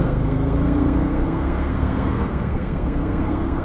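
Motorcycle engine running under way with wind rush over the rider's helmet camera; the engine note climbs during the first second or so and again near the end as the bike accelerates.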